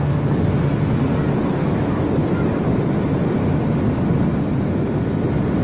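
Motorboat running at speed: a steady engine drone mixed with the rush of wind and water.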